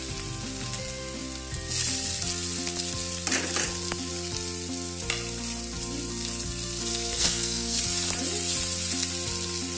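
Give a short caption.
Chopped onions sizzling and frying in hot oil in a pan, stirred with a wooden spatula that scrapes and taps against the pan. The sizzle is a steady hiss.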